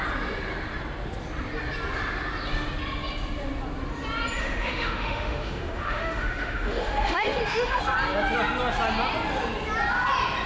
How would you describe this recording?
nachmittagsbetrieb, kinder auf tretfahrzeugen, elternrufe, soundmap: topographic field recordings and social ambiences